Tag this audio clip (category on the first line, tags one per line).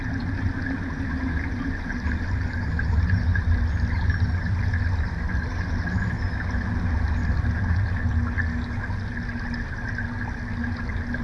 Soundscapes > Nature
natural-soundscape
data-to-sound
raspberry-pi
weather-data
field-recording
soundscape
Dendrophone
modified-soundscape
sound-installation
alice-holt-forest
nature
phenological-recording
artistic-intervention